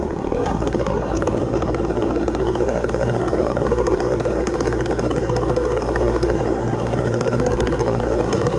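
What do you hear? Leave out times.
Yamaha YG5T Trailmaster motorcycle's small two-stroke single-cylinder engine under way.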